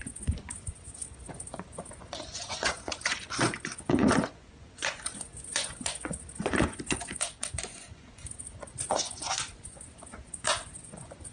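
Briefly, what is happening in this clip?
Plastic circle-track cat toy rattling and clicking as a kitten bats at it.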